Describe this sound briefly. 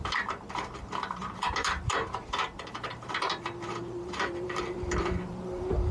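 Ratcheting hand screwdriver clicking in irregular bursts as screws are backed out of a rusty steel bracket on a scooter's fuel tank.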